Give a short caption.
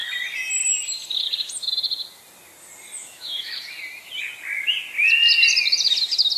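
Birdsong.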